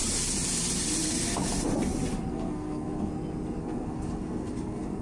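Compressed air hissing from the LiAZ 6213.22 bus's pneumatic system for about two and a half seconds, then cutting off, with a few short squeaks near the end of the hiss. The bus's steady low hum runs underneath.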